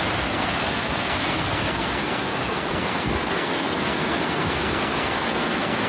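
Ocean surf breaking and washing up a sandy beach and around rocks: a steady, unbroken rush of water.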